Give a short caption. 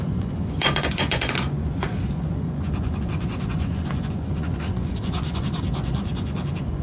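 Graphite pencil scratching on sketchbook paper as a nose drawing is shaded.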